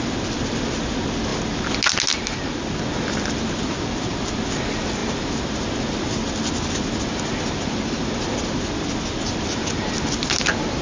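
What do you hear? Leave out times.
A few light, sharp clicks and taps from handling a glitter brush pen and a small wooden word cutout.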